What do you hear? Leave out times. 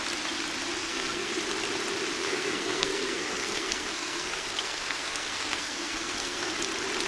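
Steady rain falling.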